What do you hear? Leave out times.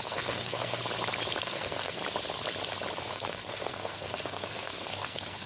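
Cheese-filled dumplings frying in hot oil.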